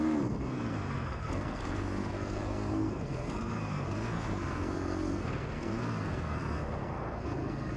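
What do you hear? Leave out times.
KTM 350 XC-F single-cylinder four-stroke dirt bike engine being ridden hard, heard from a helmet-mounted camera. Its pitch repeatedly climbs and drops as the throttle opens and closes through the gears.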